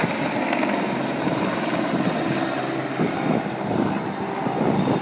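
Light helicopter taking off and flying away low, its rotor beating with a steady rapid chop over the engine noise.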